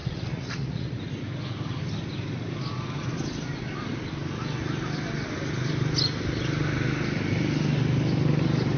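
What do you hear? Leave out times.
Street ambience.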